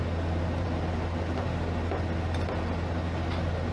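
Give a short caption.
Metal spatulas tapping, chopping and scraping on a steel ice-cream cold plate as a candy bar is chopped into the cream.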